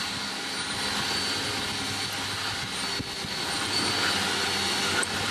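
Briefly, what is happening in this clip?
A steady engine-like drone.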